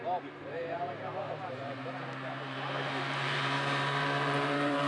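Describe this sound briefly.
Small racing-car engines revved hard through a slalom of cones, the pitch climbing and dropping again and again with throttle and gear changes. There are two loud runs with a quieter lull between them.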